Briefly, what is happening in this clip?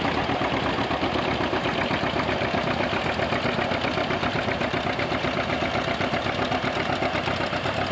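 Several antique tractor engines pulling plows under load, led by a John Deere two-cylinder with a steady, rapid pulsing exhaust beat.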